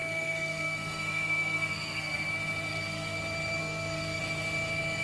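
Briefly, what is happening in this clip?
Cabin noise of a Mi-8 helicopter in steady cruise flight: a constant low drone with several steady high-pitched whines on top.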